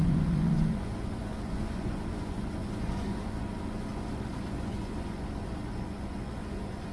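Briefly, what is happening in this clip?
Straight-piped diesel of a Kenworth semi truck with its Jake (engine) brake on as the truck slows.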